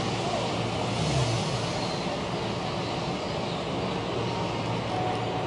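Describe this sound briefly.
Keihan electric train running, heard inside the front cabin: a steady rumble of wheels and running gear.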